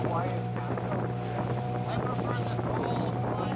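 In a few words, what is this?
boat engine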